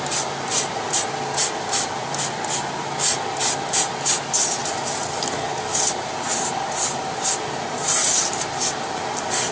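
Yellow sponge stroked across kraft cardstock tags, dragging white gesso on: faint soft swishes about two or three a second, with one longer stroke near the end.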